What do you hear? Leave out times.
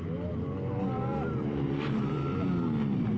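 Racing motorbike engines revving and passing, their pitch rising and falling several times, over the talk and shouts of a crowd of spectators.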